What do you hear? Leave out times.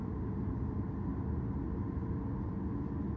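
Boeing 737 MAX 8's CFM LEAP-1B turbofan heard from inside the cabin beside the wing, running steadily at low thrust with a constant hum and whine.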